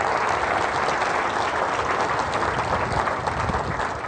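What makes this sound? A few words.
audience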